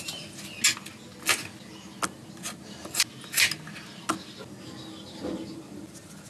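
A handful of sharp, irregular clicks and taps of kitchen items being handled, two close together a little past the middle being the loudest, over a faint steady low hum.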